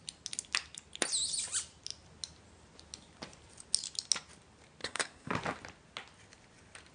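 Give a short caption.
A plastic-and-foil blister pack of pills crinkling and clicking as cats paw and bite at it: irregular small clicks and crackles.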